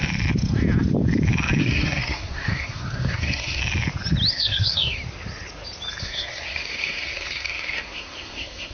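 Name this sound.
rosefinch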